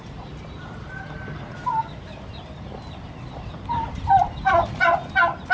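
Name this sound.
turkey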